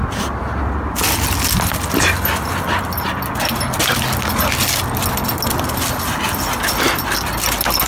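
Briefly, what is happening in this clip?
A dog at play making small dog noises.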